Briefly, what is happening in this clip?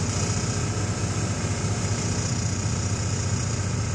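The Cummins diesel of a VMZ-4252 bus heard from inside the passenger cabin while driving.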